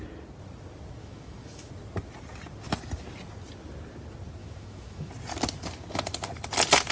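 Foil wrapper of a Panini Select basketball card pack crinkling in gloved hands and being torn open. A few faint taps come first; the crinkling starts about five and a half seconds in and grows louder toward the end.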